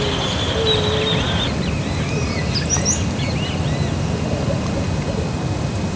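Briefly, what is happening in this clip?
Outdoor ambience of several birds calling: short chirps, a run of short low repeated notes and a high held trill, over a steady background hum.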